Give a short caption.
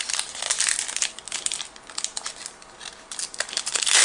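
A hockey card pack wrapper crinkling and being torn open by hand, in a run of short rustles and rips.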